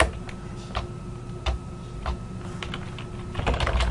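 Typing on a computer keyboard: a few scattered keystrokes while a typo is deleted and corrected, then a quicker run of typing near the end.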